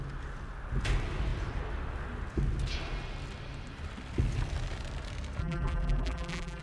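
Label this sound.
thuds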